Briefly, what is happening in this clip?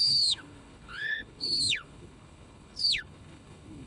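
Sheepdog handler's whistle commands to a working Border Collie: a run of high, sharp whistle notes. A quick burst of short pips comes first.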